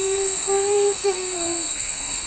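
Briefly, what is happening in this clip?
Steady shrill chorus of night insects such as crickets, with a few sharp crackles and pops from a small wood campfire.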